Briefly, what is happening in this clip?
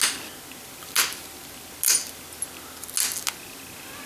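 Small flakes snapping off the edge of a stone point under a steel-nail pressure flaker while side notches are pressed in.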